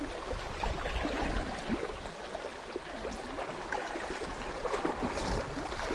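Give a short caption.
Sea water sloshing and splashing against the rocks of the shore: an irregular wash that swells and ebbs.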